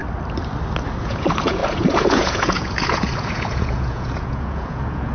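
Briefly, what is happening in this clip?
Steady creek water and wind noise on the microphone.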